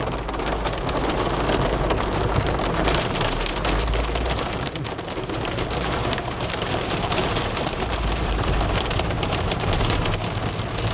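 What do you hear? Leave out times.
Hail and heavy rain drumming on a car's roof and windscreen, heard from inside the car as a dense, unbroken patter of small hits.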